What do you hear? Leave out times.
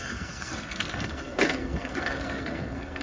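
A bicycle ridden along a road: steady tyre and road noise with the bike rattling, and a few sharp knocks.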